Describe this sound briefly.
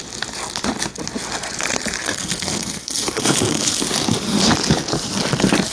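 Plastic packaging on a boxed Blu-ray/DVD set crinkling and tearing as it is handled and pulled open by hand.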